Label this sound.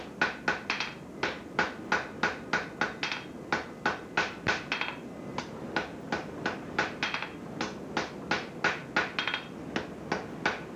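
anvil hammering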